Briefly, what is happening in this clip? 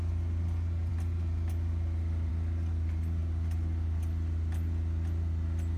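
Polaris Ranger Diesel's Kohler 1028 cc three-cylinder diesel engine running at a steady speed as the vehicle drives, heard from inside the cab as an even low drone.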